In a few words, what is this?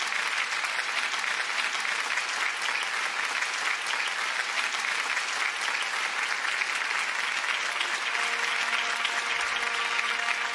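applause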